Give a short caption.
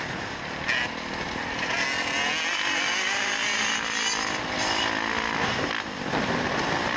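Dirt bike engine heard from the rider's own bike while riding a motocross track, its pitch rising and falling as the throttle is opened and closed, with frequent brief drops between pulls.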